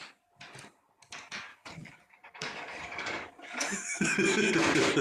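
Clicks and knocks from a small elevator's hinged outer door and its latch as it is opened. Near the end a person laughs loudly.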